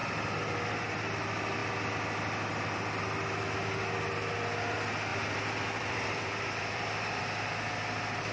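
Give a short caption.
Engine running steadily with a constant low hum under a haze of machinery noise.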